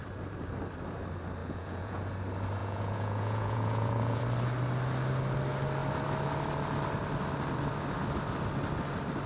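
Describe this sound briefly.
Motorcycle engine running at road speed with wind and road noise, its note dropping and rising a few times with the throttle.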